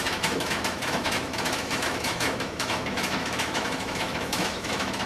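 Black felt-tip marker drawing on paper: a quick, irregular run of short scratchy strokes.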